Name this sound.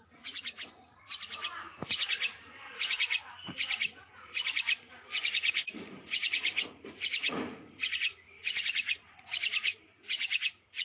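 bird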